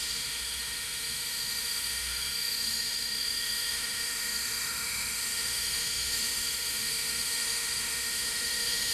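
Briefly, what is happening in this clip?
Radio-controlled model helicopter hovering, its motor and rotor giving a loud, steady, high-pitched whine.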